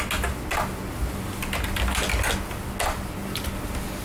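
Typing on a computer keyboard: irregular clicking keystrokes over a faint steady hum.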